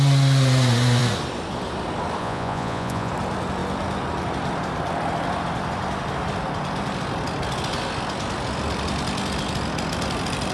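Stihl 362 C two-stroke chainsaw running at high revs; its engine note swells briefly, then drops away and stops about a second in. After that a steady, quieter low engine hum carries on.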